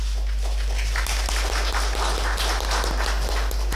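Light applause from a small audience. It starts about a second in, with separate claps at about four a second, and fades away.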